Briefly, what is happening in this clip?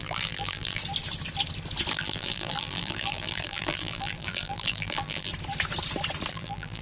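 Water and live fish poured from a clay pot into a metal basin.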